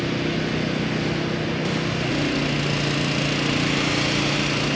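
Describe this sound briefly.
An engine running steadily.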